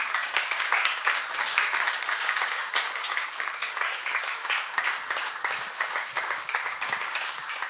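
Audience applauding: many people clapping, breaking out suddenly and continuing steadily.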